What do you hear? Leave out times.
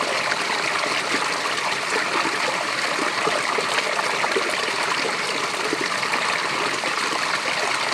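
A natural water cascade running and splashing in a steady, unbroken rush. The sound is mostly a bright hiss with little deep rumble.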